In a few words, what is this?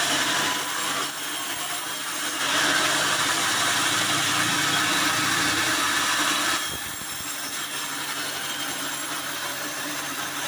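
band sawmill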